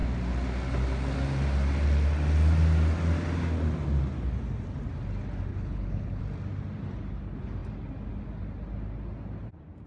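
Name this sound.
traffic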